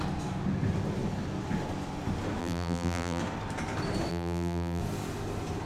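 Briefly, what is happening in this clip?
City transit bus running and driving slowly, heard from inside the cabin.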